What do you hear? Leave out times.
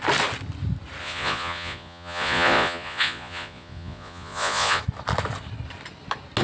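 Soft padded gun bag being unzipped and handled on a table: several zipper runs and fabric rustling.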